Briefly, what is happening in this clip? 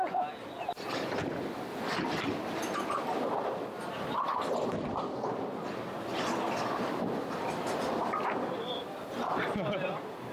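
Bowling alley din: balls rolling down the wooden lanes in a steady rumble, with scattered knocks and clatter of pins being struck.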